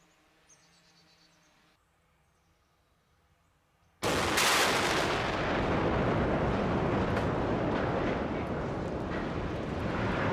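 Explosive demolition charges detonating on a steel girder bridge: a sudden, very loud blast about four seconds in, followed by several seconds of loud rumbling noise scattered with sharp cracks that is still going at the end.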